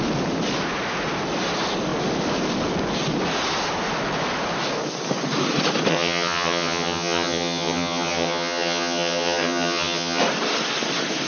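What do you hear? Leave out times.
Wind rushing over an action camera's microphone during a run down a groomed slope, mixed with the hiss and scrape of edges on hard-packed snow.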